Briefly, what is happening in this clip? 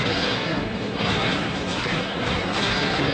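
Large echoing sports-hall ambience with indistinct voices in the background and several loud thuds on and off, with a faint high steady tone coming and going.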